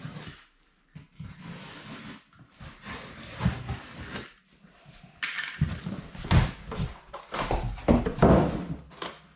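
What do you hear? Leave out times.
A large cardboard shipping box being slit open with a utility knife and unpacked, with cardboard scraping and rustling.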